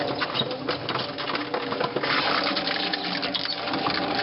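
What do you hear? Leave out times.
Industrial twin-shaft shredder running, its interlocking cutter discs crunching and tearing hard drives into metal fragments: dense cracking and clattering over a steady motor and gear hum.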